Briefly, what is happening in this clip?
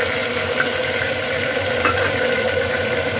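Ground onion paste sizzling steadily as it hits hot oil and fried onions in an aluminium pressure cooker.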